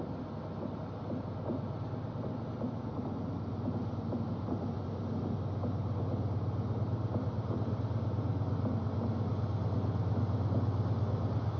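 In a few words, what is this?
diesel locomotive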